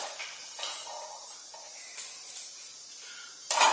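Battery retaining brackets handled and set in place over the batteries in a balance-scooter chassis: scattered light clinks and knocks, the loudest a short clatter near the end.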